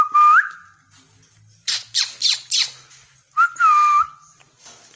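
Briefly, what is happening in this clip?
Indian ringneck parakeet whistling.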